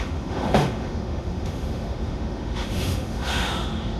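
A kitchen cabinet door knocking shut about a second in, followed by faint handling and rustling sounds.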